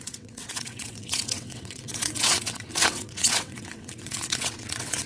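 Wax-paper trading-card pack wrappers crinkling and tearing as packs are handled and opened, in a string of short, irregular rustles.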